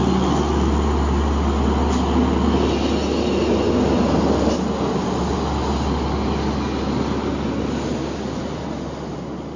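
Diesel engine of a Hino FL heavy cargo truck running steadily with a low drone as it drives off, mixed with road noise, fading away near the end.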